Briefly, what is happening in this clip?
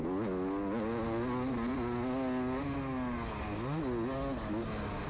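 Beta RX 300 two-stroke motocross engine being ridden hard, its pitch climbing and dropping again and again as the throttle is opened and rolled off through the track's corners and straights.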